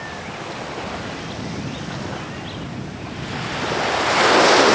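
Ocean surf washing steadily, with one wave surging up loudly in a rush about four seconds in.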